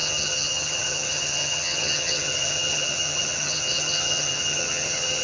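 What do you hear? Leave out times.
Steady, high-pitched drone of an insect chorus.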